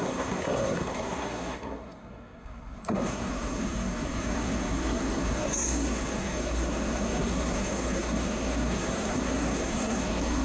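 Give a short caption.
Hafco BM-63VE milling machine's spindle running steadily with a hum.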